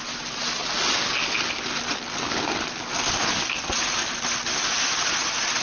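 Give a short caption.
Gloved hands squishing and turning raw ground beef in a large stainless steel bowl, with small squelches and ticks.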